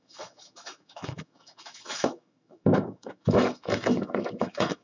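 Trading cards being handled and sorted by hand on a tabletop: scattered soft slides, flicks and taps of card stock, sparse at first and becoming busier and louder about three seconds in.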